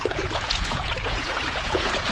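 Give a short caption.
Paddling a 12-foot Radisson canoe: the paddle blade dips and splashes stroke after stroke while water washes along the hull, over a steady low rumble of wind on the microphone.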